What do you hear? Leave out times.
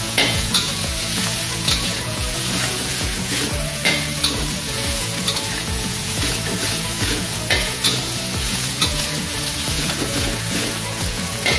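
Fried rice sizzling in a steel wok as it is stirred and tossed with a spatula.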